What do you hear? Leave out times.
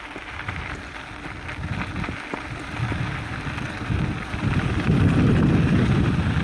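A mountain bike rolling downhill on a gravel dirt trail, with tyre noise and wind rushing over the phone's microphone.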